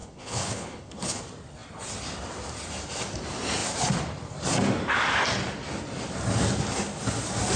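Rustling and rubbing of things being handled, most likely a parcel and its contents, with a few light knocks scattered through.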